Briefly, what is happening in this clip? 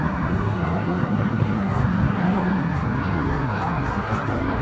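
Steady low rumble of distant city traffic.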